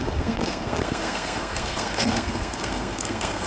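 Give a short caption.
Cardboard box and toy packaging being handled and opened: scattered irregular taps, clicks and rustles.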